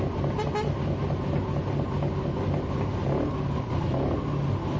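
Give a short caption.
Scania V8 diesel truck engines idling steadily and loudly, with an even pitch and no revving.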